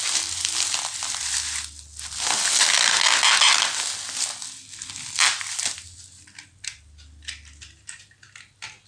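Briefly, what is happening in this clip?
Plastic bubble wrap crinkling and rustling as it is unwrapped by hand, in irregular bursts.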